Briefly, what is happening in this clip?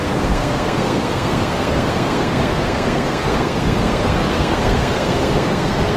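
Small waterfall splashing steadily into its plunge pool: a constant rushing hiss of falling water.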